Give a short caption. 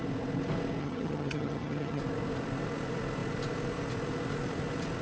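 A steady droning hum made of a few fixed tones.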